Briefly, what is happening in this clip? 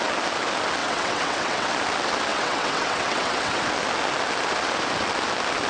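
Steady rain falling on a camping shelter and its makeshift tarp: a dense, even hiss of drops that keeps up without a break.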